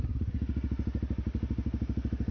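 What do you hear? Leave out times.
Honda CRF250L single-cylinder four-stroke engine idling steadily.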